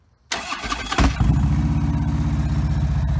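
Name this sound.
motorcycle engine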